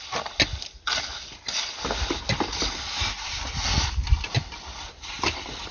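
Scattered light knocks and scraping, a few separate clicks over a low rumble that comes in about one and a half seconds in.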